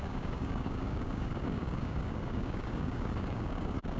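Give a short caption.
Kawasaki Ninja 250R's small parallel-twin engine cruising at a steady note, with heavy wind rushing over the microphone at road speed.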